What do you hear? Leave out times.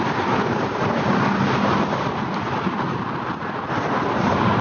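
Freight train boxcars rolling past on the rails: a steady, continuous rolling noise of wheels and cars.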